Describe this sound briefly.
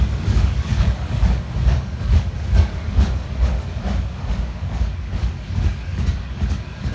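Freight cars rolling past on the track: a steady low rumble of steel wheels on rail.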